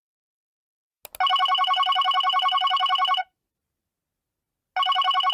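Telephone ringing: a short click, then a trilling ring of about two seconds, a pause, and a second ring that cuts off after well under a second as the call is answered.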